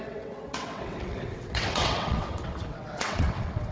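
Badminton rackets striking a shuttlecock during a rally on an indoor wooden court: several sharp hits, the loudest about two seconds in and just past three seconds in.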